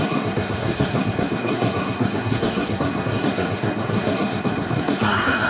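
Battery-powered toy steam locomotive running on plastic track: a fast, steady clatter of its motor and wheels. A brief higher warbling tone sounds near the end.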